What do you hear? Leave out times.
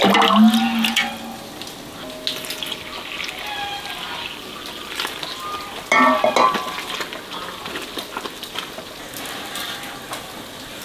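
Scattered clinks and knocks of dishes and kitchen utensils being handled.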